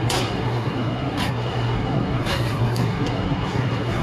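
Metal clicks and scrapes from hand work on the valve springs of an LS V8 cylinder head: one sharp click about a third of a second in, then a few softer scraping strokes. A steady low hum runs underneath.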